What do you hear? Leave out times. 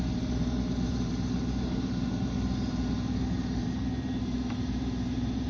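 Bobcat E26 mini excavator's diesel engine running steadily at a constant speed, with a few short sharp clunks now and then.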